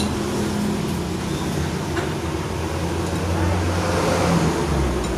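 Road traffic passing close by: a steady low engine rumble that swells a little around four seconds in, as a vehicle goes past.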